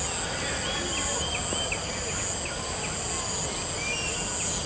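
Outdoor ambience: a steady high-pitched insect buzz with many short chirps repeating every fraction of a second, over a low rumble.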